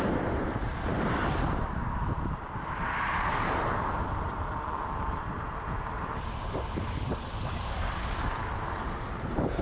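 Wind buffeting the microphone of a camera on a moving bicycle, mixed with road noise, with a louder swell of passing road noise about three seconds in.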